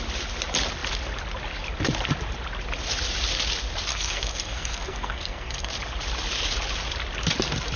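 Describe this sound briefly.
Small woodland stream flowing steadily, with scattered rustles and cracks of dry leaves and twigs being handled on the forest floor.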